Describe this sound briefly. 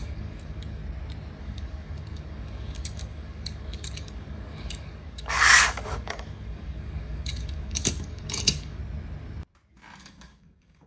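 Hands handling a small diecast toy car and its cardboard packaging.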